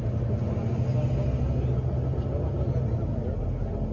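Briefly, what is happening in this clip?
Volvo B9TL double-decker bus's diesel engine and Voith automatic gearbox heard from inside on the upper deck while driving, the engine drone pulling in long stretches and easing off between them.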